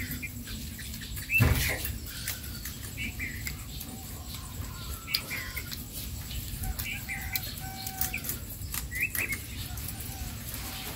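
Rabbits chewing and tearing fresh leafy greens, a soft crisp crunching and rustling of leaves. Birds chirp now and then in the background, and a dull thump sounds about a second in.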